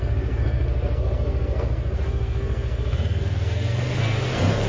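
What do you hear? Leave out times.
Kawasaki Versys 650's parallel-twin engine running under load on a rocky dirt trail.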